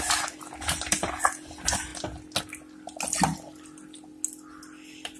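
Coconut milk poured from a jug into a thick jaggery, rice and cowpea mixture in an aluminium pressure cooker pot, with a metal ladle knocking and scraping against the pot as it is stirred. A steady low hum sits underneath.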